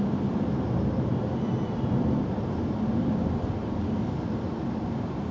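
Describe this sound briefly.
Steady low mechanical rumble, like an engine running.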